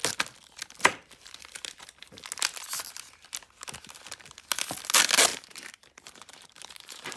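Plastic toy packaging crinkling and rustling in the hands as parts are unwrapped, with a louder burst of crinkling about four and a half seconds in.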